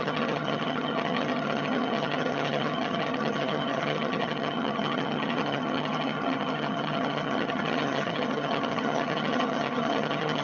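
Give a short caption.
HP 7585B pen plotter drawing a field of dots: the pen tapping down onto the paper in a rapid, steady stream while the carriage and paper-drive motors hum.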